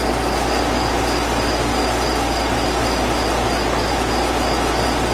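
A high chirp repeating evenly, about three times a second, over a steady low hum and background noise.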